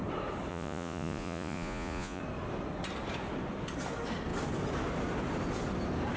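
Car assembly line machinery running with a steady mechanical rumble, with short sharp hisses and clicks from the overhead pneumatic gripper fixture scattered through the second half.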